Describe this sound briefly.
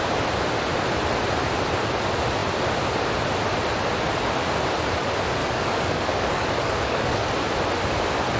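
Steady rushing noise with no tone or rhythm.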